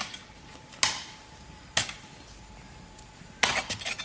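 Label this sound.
knocking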